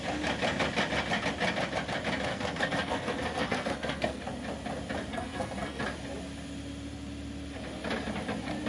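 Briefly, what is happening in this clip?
Caterpillar 308 E2 CR mini excavator's diesel engine running steadily, with three louder stretches as it works under hydraulic load and moves, carrying a dense rapid clatter.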